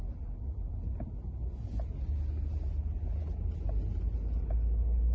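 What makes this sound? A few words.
car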